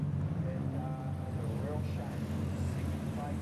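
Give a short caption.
A field of Six Shooter wingless sprint cars with six-cylinder engines racing on a dirt speedway oval. The engines run continuously, with the pitch rising and falling as cars come past close by and go on around the track.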